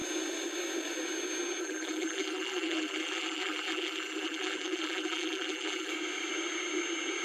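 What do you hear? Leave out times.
Vacuum tube radio (V.A.L. International R601P) putting out a steady rushing static hiss through its speaker, with a thin high whine above it.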